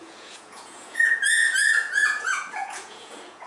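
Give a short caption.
Two-week-old chow chow puppies squealing and whimpering.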